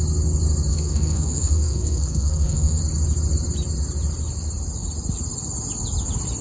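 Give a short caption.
Chorus of crickets trilling steadily at a high pitch.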